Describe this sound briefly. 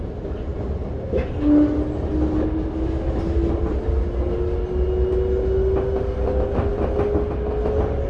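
Toei 5300 series train's Mitsubishi GTO-VVVF inverter and traction motors heard from inside the car.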